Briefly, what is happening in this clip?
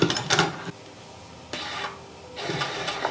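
A 1930s Singer hand-crank sewing machine stitching.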